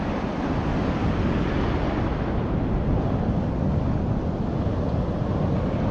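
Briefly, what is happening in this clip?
Ocean surf washing and breaking in shallow water, a steady rushing noise.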